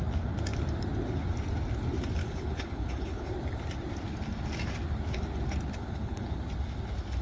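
Scattered small pops and crackles from a wood fire's embers under a ham steak cooking on a grill, over a steady low rumble.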